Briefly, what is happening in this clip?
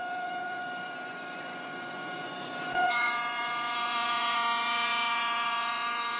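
Jointer running with a steady whine from its spinning cutterhead while a thick hardwood block is planed on its bed. A hiss from the cutters comes and goes abruptly several times.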